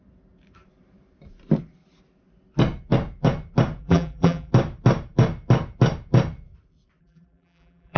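Claw hammer striking a metal wedge into the end of a wooden hammer handle, setting it crossways in the eye of an old claw hammer head to lock the head on. One light tap, then a quick, even run of about twelve metal-on-metal strikes at about three a second, and one more strike near the end.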